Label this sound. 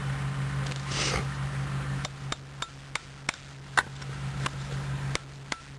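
knife chopping wood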